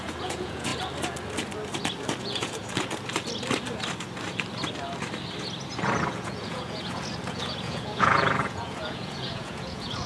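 Horse hoofbeats: a run of sharp, uneven knocks over the first four seconds. Two short calls follow, about six and eight seconds in, the second the loudest.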